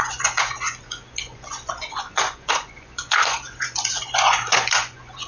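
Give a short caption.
A small cardboard box being opened by hand and its folded cardboard insert worked out: irregular crackles, scrapes and clicks of cardboard flaps and packaging. A faint steady low hum runs underneath.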